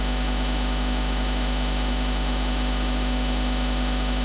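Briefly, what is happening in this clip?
Steady electrical mains hum with a buzz of higher overtones over a constant hiss.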